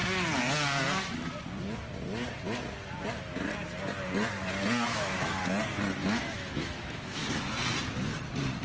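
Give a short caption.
Off-road dirt bike engines revving as several bikes ride past in turn on a dirt trail, each pass a surge of rising and falling pitch as the riders work the throttle and shift.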